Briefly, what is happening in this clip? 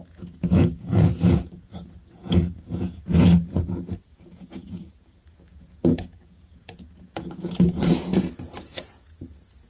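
Plastic parts of a Transformers Studio Series Skipjack action figure being handled and fitted together: irregular clicks, scrapes and rubbing, with a few short pauses.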